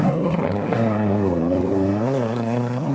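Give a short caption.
Subaru Impreza rally cars' flat-four engines revving hard through the gears as several cars in turn come through the bends and pass, the engine pitch repeatedly climbing, dropping at each gear change and lifting off.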